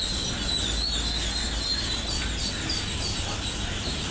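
A large flock of week-old laying-breed ducklings peeping together: a steady high chatter of many small, quick chirps.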